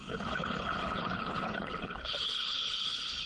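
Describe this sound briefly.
A diver breathing through an open-circuit scuba regulator underwater.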